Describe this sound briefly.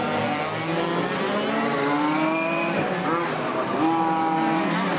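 Several radio-controlled model race cars' small engines running at high revs, their overlapping pitches rising and falling as the cars accelerate and brake around the track.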